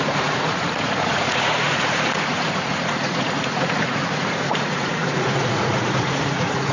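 Wooden river boat under way: its motor running steadily beneath a constant rush of water and wind, with a few faint knocks.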